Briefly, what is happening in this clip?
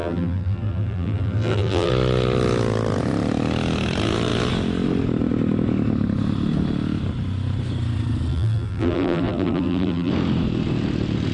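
MRF 140 RC Big pit bike's single-cylinder four-stroke engine under way, revving up and down.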